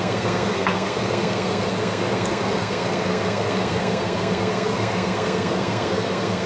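Kitchen range hood exhaust fan running with a steady hum and rush of air. There is a single light knock about a second in, from a wooden spatula stirring in the pan.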